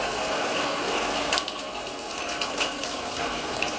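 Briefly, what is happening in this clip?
Rain falling on a steel drum.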